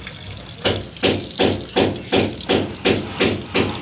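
Bare feet stamping on a soaked, soapy blanket on a wet concrete floor: a regular run of wet slaps, about three a second, starting a little under a second in.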